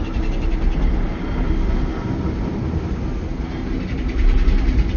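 Steady low rumble of a passenger ferry's engines running, with uneven gusts of wind buffeting the microphone on the open deck.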